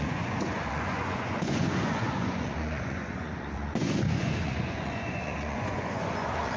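Aerial firework shells bursting: sharp booms about one and a half seconds in, at about four seconds and again near the end, with a smaller bang early, over a steady background noise between them.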